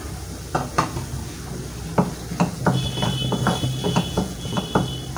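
Spatula scraping and tapping against a non-stick kadhai while stirring chopped onion and capsicum, over a faint sizzle. Two clicks come about a second in, then a run of strokes, two or three a second, from about two seconds in.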